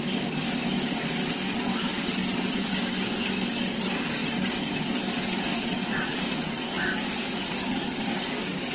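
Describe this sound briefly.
A steady low engine-like drone, such as a motor or vehicle running.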